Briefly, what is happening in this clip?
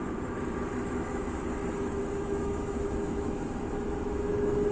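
EN57 electric multiple unit heard from inside its motor car, the traction motors and gearing whining under the running noise and rising slowly and steadily in pitch as the train gathers speed.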